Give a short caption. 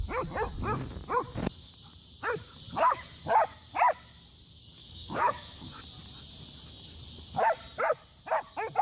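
Dogs barking in play.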